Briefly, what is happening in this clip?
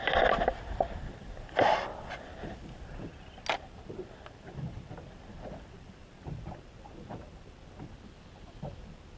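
Small waves lapping and slapping against a boat's hull, heard as many small irregular ticks.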